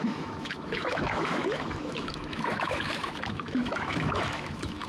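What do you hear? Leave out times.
Kayak paddle strokes in calm lake water.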